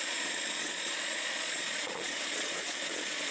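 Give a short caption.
Electric hand mixer on its low speed setting, whisking egg whites for meringue in a stainless steel bowl while sugar is added gradually: a steady motor whir with the beaters churning, and a few light knocks.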